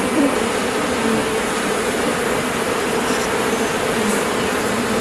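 Steady buzzing hum of a swarm of Korean native honeybees (Asian honeybees) flying in and out of their nest in a tree hollow.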